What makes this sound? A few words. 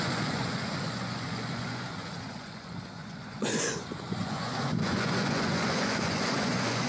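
wind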